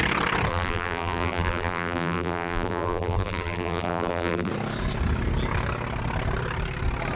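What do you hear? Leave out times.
Grumman Wildcat's radial engine and propeller in aerobatic flight overhead.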